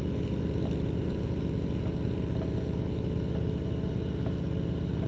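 Motorcycle engine running steadily at cruising speed, heard from the rider's own seat, with an even note that neither rises nor falls.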